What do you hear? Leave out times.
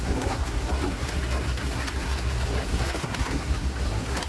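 Wind buffeting the microphone in a constant low rumble, over irregular splashing and slapping of many fish thrashing in shallow water inside a drawn seine net as they are handled into plastic baskets.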